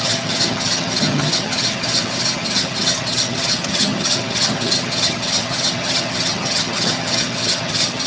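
Steady low background hum with a higher hiss pulsing about three times a second, with no speech.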